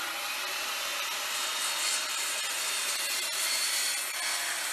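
Corded circular saw running steadily as its blade crosscuts a wooden framing board.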